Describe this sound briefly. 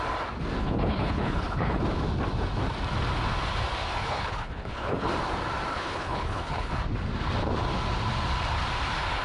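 Skis carving and scraping over groomed snow on a downhill run, with wind rushing over the microphone.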